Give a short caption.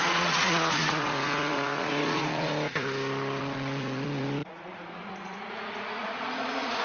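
Rally cars running flat out through a stage, their engines revving high with pitch climbing and dropping on throttle and gear changes.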